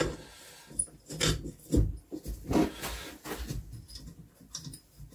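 Ratchet and socket wrenching on a BSA engine's tight cylinder-head bolts: several sharp clicks and knocks a second or so apart, then lighter scattered ticking.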